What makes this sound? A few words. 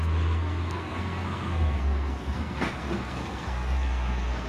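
garbage truck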